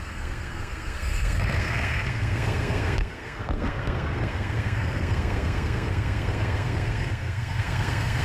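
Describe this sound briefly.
Jump-plane cabin noise at the open door, engine and rushing air.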